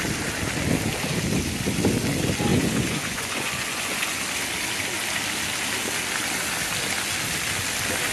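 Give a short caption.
Ground-level fountain jets spraying and splashing onto wet paving.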